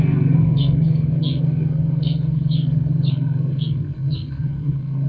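Steady low rumble of a running motor, like an idling engine, with faint light ticks about twice a second.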